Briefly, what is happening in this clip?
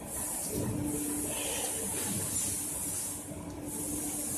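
Die-cast metal lock parts clinking and clattering as they are snapped off their casting runners by hand and tossed onto a heap of parts.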